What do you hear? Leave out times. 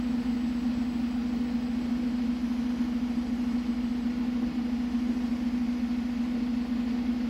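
Heavy fire-rescue truck's diesel engine running in a steady, loud drone.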